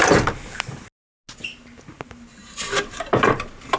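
Gas boiler parts being worked free by hand, the plastic flue collector and metal fittings scraping and knocking against the casing. A loud scrape at the start, a quiet pause of about two seconds, then more rubbing and knocking near the end.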